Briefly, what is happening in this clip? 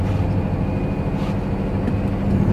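A heavy truck's diesel engine heard from inside the cab, running with a steady low drone while the truck rolls slowly downhill.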